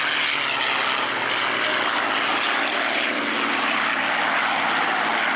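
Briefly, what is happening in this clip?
Several P-51 Mustangs' Merlin V12 piston engines running as the fighters fly past overhead.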